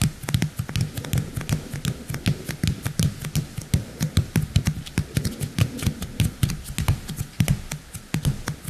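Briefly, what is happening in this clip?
Yōkai kemuri toy.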